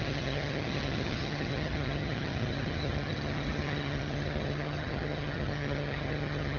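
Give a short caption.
Heavy earthmoving machinery working: a large diesel engine running steadily under load, with metallic rattling and a thin high whine.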